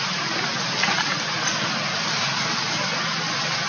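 Steady rushing background noise, with one brief rustle about a second in.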